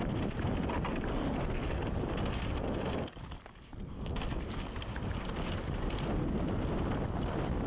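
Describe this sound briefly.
Wind buffeting an action camera's microphone over the tyre noise and rattle of a downhill mountain bike riding fast down a dry dirt trail.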